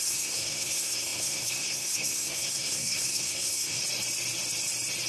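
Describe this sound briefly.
CNC wire EDM machine cutting steel under a flood of coolant: a loud, even, high-pitched hiss over a low steady hum.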